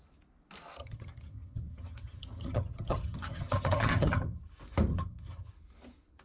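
Handling noise: thumps, knocks and rustling as a plastic-housed electric washdown pump is lifted and pressed against a fiberglass compartment wall to try its mounting spot. A couple of light knocks come first; the dense, heavy bumping starts about one and a half seconds in and dies away near the end.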